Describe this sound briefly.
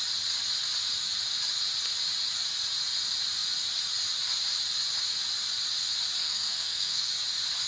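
Steady, high-pitched white-noise hiss that never changes, played as a monotonous sleep sound to soothe a baby.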